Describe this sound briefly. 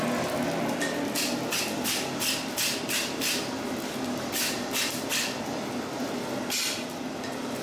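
Hammer blows ringing on a red-hot steel bar against a blacksmith's anvil as the bar is bent to shape.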